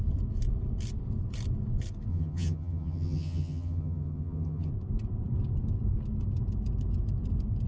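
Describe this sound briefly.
Low, steady rumble of a car on the road, engine and road noise together.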